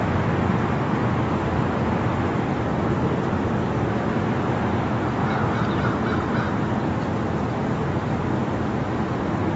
Energy Park - Energy Park 2022-03-16 1536CDT
Recording next to railroad tracks in the Energy Park area of St Paul. Unfortunately no trains passed when making this recording.
Recorded using Zoom H5
Minnesota, United States, 16 March 2022